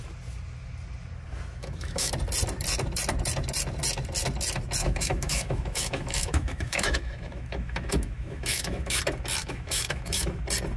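Ratcheting combination wrench clicking in quick runs as it tightens the fittings on a newly installed brake master cylinder. The clicks start about one and a half seconds in and pause briefly a little past the middle.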